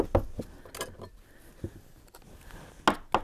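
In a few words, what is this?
card holder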